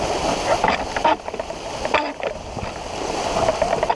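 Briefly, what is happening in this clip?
Water rushing and splashing along the hull of a sailboat under way, with uneven gusts.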